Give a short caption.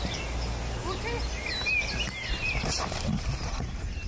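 Outdoor field sound from rugby tackle practice: distant voices and a few sharp knocks, with short high chirps over a low rumble of wind.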